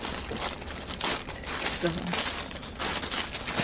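Plastic packaging crinkling and rustling as it is handled, with a sharp crackle about a second in.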